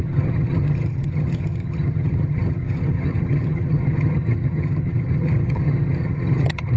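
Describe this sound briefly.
Steady, loud rumble of wind buffeting the microphone of a camera carried on a mountain bike at speed, mixed with tyre noise on the trail.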